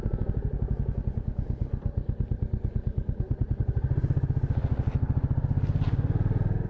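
Motorcycle engine running as the bike rides at low speed, its firing pulses even and strong in the low range. The sound cuts out for an instant near the end.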